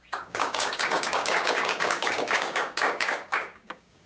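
Audience applauding, starting about a third of a second in and dying away with a last few claps near the end.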